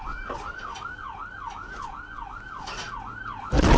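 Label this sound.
police siren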